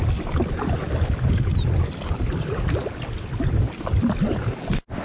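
Kayak paddle strokes dipping and splashing in river water, with wind buffeting the microphone. About five seconds in there is a sharp knock, the sound cuts out, and a steady rush of water follows.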